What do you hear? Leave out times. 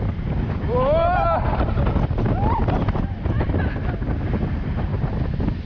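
Wind buffeting the onboard camera microphone over the rumble of a steel wild mouse roller coaster car running along its track through tight turns.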